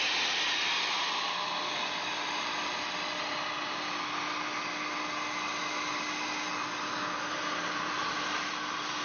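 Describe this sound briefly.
Sullair 25 hp rotary screw air compressor, driven by a Lincoln AC electric motor, starting up and running steadily: a loud rush of air over a steady hum.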